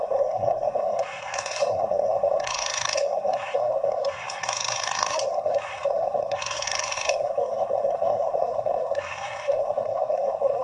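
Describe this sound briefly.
Huina RC excavator's electric motors and gearboxes whining in short stop-start runs as the arm and turret move, with brief bursts of harsher gear noise now and then.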